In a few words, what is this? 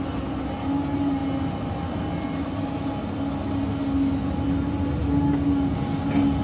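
excavator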